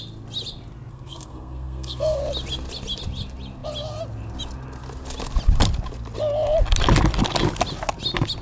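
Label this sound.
bird wings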